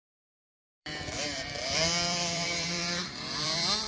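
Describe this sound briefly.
Small 50cc two-stroke motocross bikes riding a dirt track, their engines revving up and down, with several engine pitches overlapping.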